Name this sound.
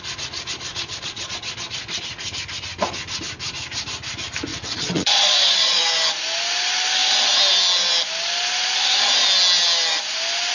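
angle grinder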